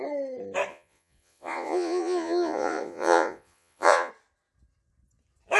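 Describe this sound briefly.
Husky-type dog 'talking' for food: a string of about eight pitched, wavering woo-woo calls and yips.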